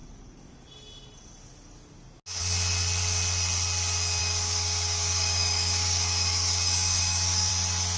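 A small electric motor buzzing steadily at a constant pitch. It cuts in suddenly about two and a half seconds in, loud and unchanging, and stops abruptly just before the end, with only a faint hum before it.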